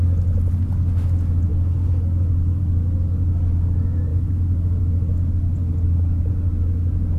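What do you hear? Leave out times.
Steady low engine rumble from an unseen motor, with a hum that drifts slightly in pitch.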